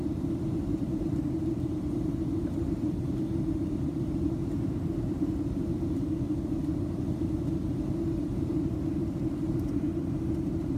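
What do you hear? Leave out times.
Steady cabin noise inside a Boeing 737 in flight: the rumble of engines and airflow heard through the cabin, heaviest in the low range with a strong band just under 400 Hz, unchanging.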